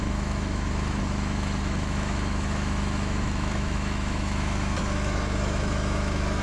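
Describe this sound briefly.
A fishing boat's engine running steadily at idle, an even mechanical drone with a constant low hum.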